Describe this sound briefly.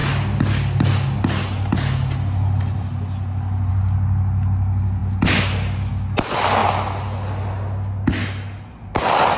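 Consumer aerial fireworks firing in sequence.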